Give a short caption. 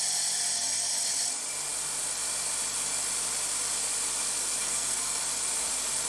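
Bench grinder running with a wire wheel while a rusty axe head is pressed against it to strip the rust.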